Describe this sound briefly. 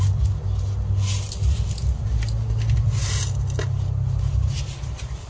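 Gloved hands working gritty potting soil and fine decomposed-granite grit into a clay planter: intermittent short scrapes and crackles.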